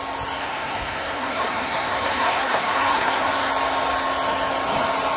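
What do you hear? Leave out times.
Handheld Conair hair dryer running steadily, a rush of air with a constant hum-whine, growing louder and softer a few times as it is moved about.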